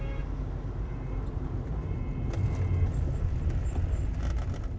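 A car driving, heard from inside its cabin: a steady low rumble of engine and road noise that grows a little louder in the second half.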